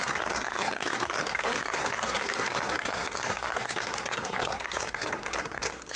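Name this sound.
applause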